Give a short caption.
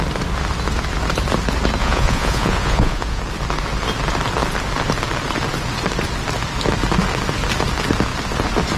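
Heavy rain falling steadily on an umbrella and the surrounding leaves, with many individual drops tapping the umbrella.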